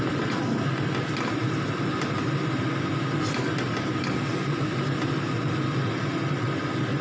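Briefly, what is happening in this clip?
Steady mechanical hum, with scattered light clicks and knocks of a utensil against the wok and ceramic bowl as tomato sambal is scraped out.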